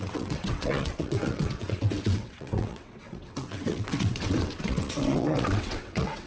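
Two Akita dogs play-wrestling on a wooden floor: paws scrabbling and clicking on the boards, with short dog whines and grumbles, loudest about five seconds in.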